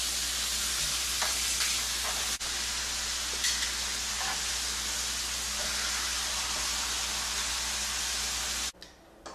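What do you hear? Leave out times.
Marinated beef searing on a very hot ridged stovetop grill pan, a steady sizzle with a few light clicks of metal tongs against the pan.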